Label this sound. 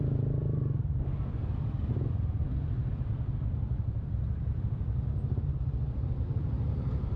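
scooter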